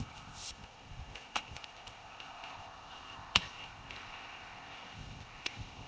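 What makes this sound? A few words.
baseball glove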